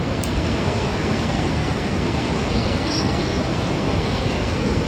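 Steady open-air background noise on a cliff top, with a few faint bird chirps about three seconds in.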